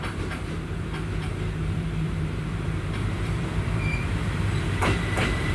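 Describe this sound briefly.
JR Kyushu KiHa 220 diesel railcar pulling slowly into a station, its diesel engine humming steadily and growing louder as it nears.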